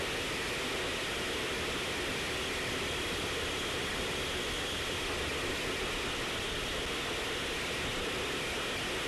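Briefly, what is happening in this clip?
Racing go-kart's small engine running hard from an on-board camera, so loud that the recording is overloaded and distorted.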